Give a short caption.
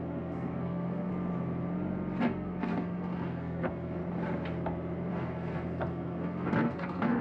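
Mini excavator's diesel engine running steadily under hydraulic load as the bucket digs and scrapes through stony rubble, with repeated knocks and clatter of stones.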